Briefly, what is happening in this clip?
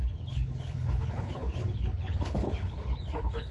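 A flock of Pekin ducklings peeping constantly, many short high calls overlapping.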